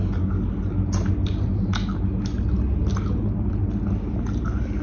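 Close-up eating sounds of sauced Korean fried chicken wings being bitten and chewed, with irregular wet crunches and smacks. A steady low hum runs underneath.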